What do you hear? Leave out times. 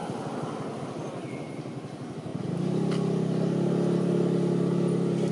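A motor vehicle's engine.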